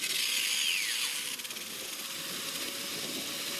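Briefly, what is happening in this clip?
Angle grinder's disc grinding into a steel rail: a loud hiss of the cut over a steady motor whine.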